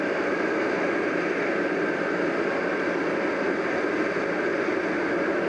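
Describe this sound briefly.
Steady, even machinery noise from a docked cross-channel hovercraft, with a faint high whine held on one note.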